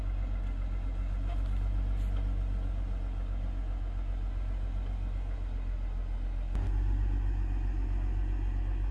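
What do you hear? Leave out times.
Diesel engine of heavy earthmoving machinery running with a low rumble, its pitch slowly rising and falling as it works.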